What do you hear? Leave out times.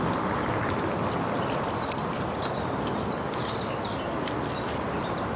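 Small birds chirping and twittering over a steady outdoor background hiss, with a few faint clicks.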